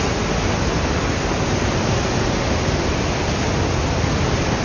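Steady rushing of falling water from the creek and falls in the gorge.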